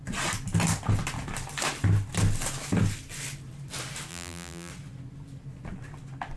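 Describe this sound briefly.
Hands handling sealed trading-card boxes and opening a card pack.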